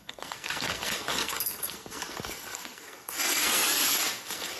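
Paper delivery mailer being handled, crinkling and rustling, with one louder rustle about a second long just after three seconds in.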